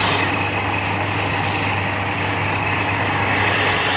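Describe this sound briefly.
Wood lathe running with a steady low hum while a turning tool scrapes and cuts the spinning wood.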